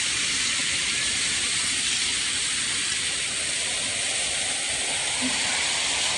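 Steady, even hiss of flowing river water.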